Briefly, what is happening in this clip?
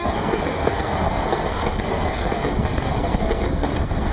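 WAP4 electric locomotive's horn sounding: two short blasts.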